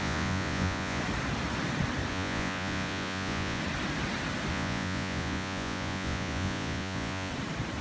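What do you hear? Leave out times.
Sea surf breaking and washing over a rocky shore in a steady, continuous rush, with wind gusting across the microphone.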